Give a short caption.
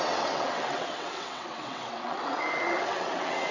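Radio-controlled Liebherr 576 wheel loader model driving back and forth, its motor sound rising in pitch again and again as it pulls away. Three short runs of reversing beeps, three to five beeps each, sound as it backs up.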